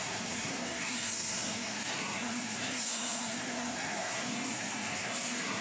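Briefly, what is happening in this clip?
Automatic putty powder bag-packing machines and their belt conveyor running: a loud, continuous mechanical noise with a steady hum that drops out and comes back, and a few short hisses.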